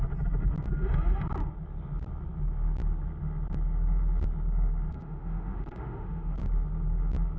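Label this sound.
RC crawler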